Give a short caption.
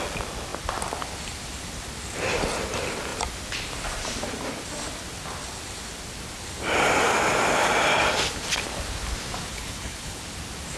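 A person breathing deeply and audibly while doing yoga.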